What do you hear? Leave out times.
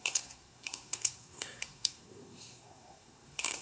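Scattered faint clicks and light taps from fingers handling a plastic-and-metal Beyblade Burst spinning top as it is turned in the hands.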